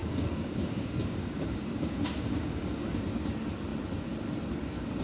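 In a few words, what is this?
commuter train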